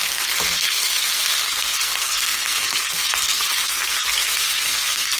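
Cubed onion and capsicum sizzling in hot oil in a frying pan, stirred with a wooden spatula, with a few light scrapes against the pan.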